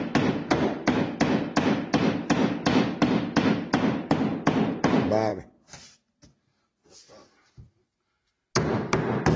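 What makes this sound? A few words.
hammer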